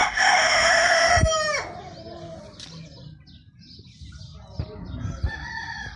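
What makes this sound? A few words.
rooster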